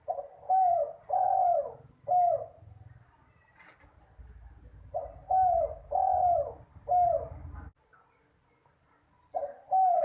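Spotted dove (derkuku, tekukur) cooing: three phrases of four coos each, about four seconds apart.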